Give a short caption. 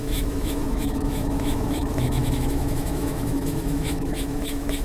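Colored pencil shading on coloring-book paper: quick, continuous scratchy back-and-forth strokes as colour is built up around the edges of an area. A faint steady hum runs underneath.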